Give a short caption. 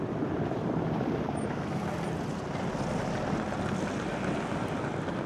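Vintage tram running, a steady rolling noise.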